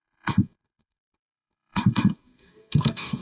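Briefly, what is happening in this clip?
Computer mouse and keyboard clicks.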